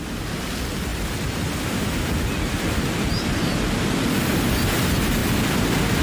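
Sea surf washing against a rocky shore: a steady rush of waves that fades in and grows gradually louder.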